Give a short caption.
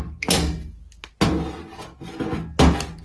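Irregular knocks and scrapes of a small tool prying at the rubber dust boot of a used stabilizer link's ball joint.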